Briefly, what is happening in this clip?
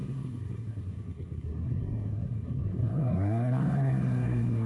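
Hyosung GT125R's 125 cc V-twin with an aftermarket exhaust, idling and revved: short throttle blips.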